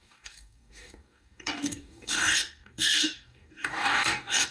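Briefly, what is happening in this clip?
Close-up chewing of steak and rice, broken up by a metal fork clinking and scraping against a frying pan.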